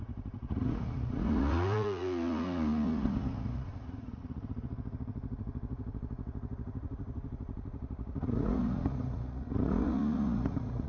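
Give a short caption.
Yamaha R25's 250 cc parallel-twin engine idling through a Proliner TR1R slip-on exhaust, revved in short blips.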